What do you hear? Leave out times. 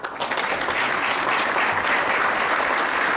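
Audience applauding.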